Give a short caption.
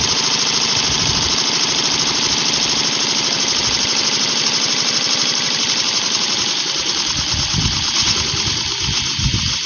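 3D-printed steam engine running fast on steam with a steady hiss and a rapid, even beat, belt-driving a small dynamo that is putting out a few volts.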